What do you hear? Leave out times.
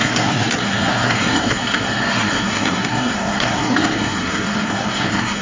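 7¼-inch gauge miniature train running along its track: a steady rumble of wheels on rail, broken by scattered sharp clicks and clacks.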